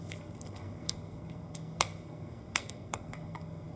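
A run of sharp, separate clicks from a glass Snapple bottle as its metal cap is twisted off by hand; the loudest comes about two seconds in, with a few more close together shortly after.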